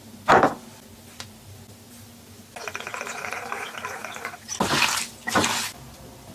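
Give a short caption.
A string of sharp clinks and knocks of dishes and utensils.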